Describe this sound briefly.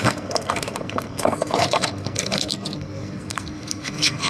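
Paper wrapping being torn off and crumpled from a cardboard fireworks box, in irregular rustling bursts with small clicks and knocks.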